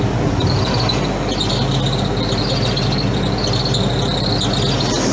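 A pause in the recitation: faint, high-pitched intermittent chirping in the background. Near the end, a louder breath drawn in close to the microphone as the reciter fills her lungs for the next verse.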